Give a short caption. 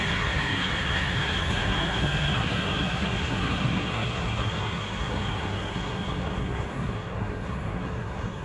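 A Yurikamome rubber-tyred automated guideway train running past on the adjacent track.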